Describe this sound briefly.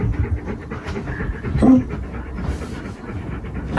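A malamute panting faintly and steadily.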